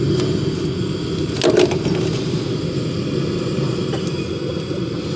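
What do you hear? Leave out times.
Two-burner propane camp stove lit and burning, a steady low rush of gas flame from both burners.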